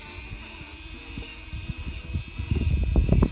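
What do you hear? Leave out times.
Motorized equine dental float whining steadily as it grinds down a sharp point on a horse's molar.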